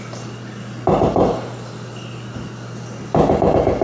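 A spatula clattering against a hand mixer's metal beaters and a stainless steel mixing bowl while cake batter is scraped off. It comes as two short bursts of quick knocks, the first about a second in and a longer one near the end.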